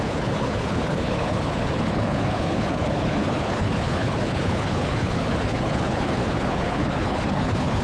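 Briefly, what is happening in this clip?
Mountain stream rushing over boulders and rapids, a steady unbroken noise of running water.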